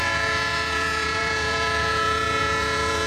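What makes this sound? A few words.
freight train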